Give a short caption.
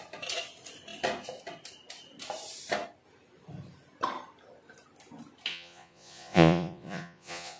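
Irregular light clinks, taps and knocks of hands and a silicone pastry brush working butter paper into a round aluminium cake tin.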